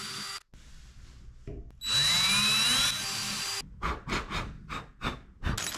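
DeWalt cordless drill/driver with a socket, running for about a second to drive a lag screw into the wall, its motor pitch rising. Near the end come quieter clicks and crinkling from a plastic bag of screws being handled.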